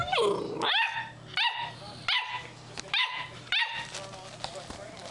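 Eight-week-old German Shorthaired Pointer puppy giving a string of about six high, squeaky puppy barks, each rising in pitch, one every second or less; they stop a little after three and a half seconds in. These are among her first barks.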